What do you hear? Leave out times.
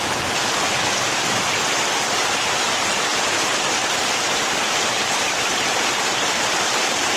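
Heavy rain pouring down steadily on trees, ground and a patio, a dense even hiss with no let-up.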